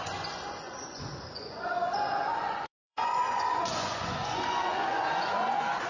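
Volleyball being struck during a rally in a sports hall, with players' voices calling, echoing in the hall. The sound drops out for a moment about two and a half seconds in, where the footage cuts from one rally to another.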